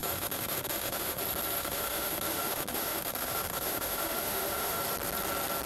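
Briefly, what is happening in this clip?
Steady helicopter engine and rotor noise, with high steady whining tones over a constant rushing din.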